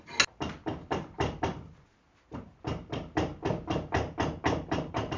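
Rhythmic scraping strokes on a metal bench vice, about four a second, typical of hand-scrubbing rust off it with a brush or file. There are two runs of strokes with a short break about one and a half seconds in.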